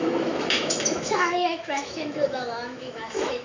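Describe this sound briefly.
Hard plastic wheels of a ride-on swing car rolling and rattling across a tiled floor as the rider pushes it along with her feet, in two long runs with a quieter stretch later. A voice makes a few short wordless sounds over it.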